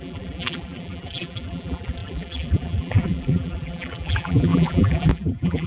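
Shallow muddy water flowing and rippling through a small channel, getting louder over the last few seconds, with one sharp click near the end.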